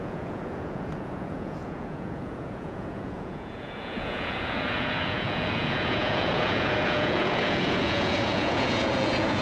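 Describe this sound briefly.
Jet airliner's engines passing by.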